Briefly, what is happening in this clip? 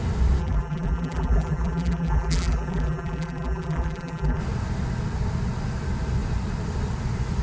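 Steady low rumble of a long-haul truck's engine and tyres on a wet road, heard inside the cab.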